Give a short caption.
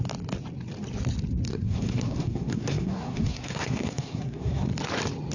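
Rainbow Swiss chard being picked by hand: crisp leaves rustling and crinkling, with irregular sharp snaps as stalks are broken off.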